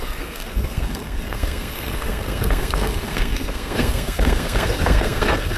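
Mountain bike rolling down a dry, loose dirt trail: tyres running over dirt and small rocks, with wind on the microphone and scattered clicks and knocks from the bike, which get busier and louder over the last two seconds.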